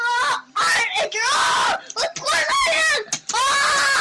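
A child's loud, high-pitched screams and yells in excited play, a string of held cries that slide up and down in pitch with short breaks between them.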